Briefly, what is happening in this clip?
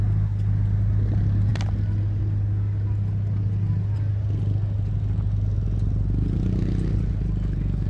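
City traffic noise: a steady low rumble of vehicles.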